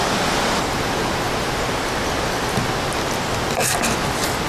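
Steady background hiss, with one sharp clink of a knife and fork against a wooden board as they cut into a steak a little before four seconds in, followed by a few faint ticks.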